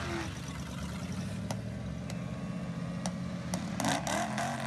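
Big-block Chevy V8 in a lifted mud truck idling loudly, with a few sharp clicks. It briefly revs up and back down about four seconds in.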